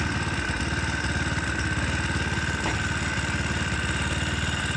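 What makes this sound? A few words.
motorized bicycle engine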